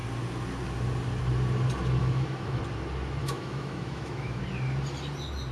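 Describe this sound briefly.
A motor vehicle running past.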